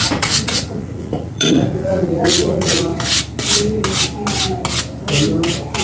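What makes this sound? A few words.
paintbrush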